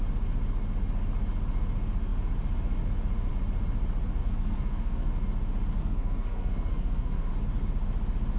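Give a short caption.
Semi truck's diesel engine idling steadily, heard from inside the cab: a constant low drone with a faint thin tone above it.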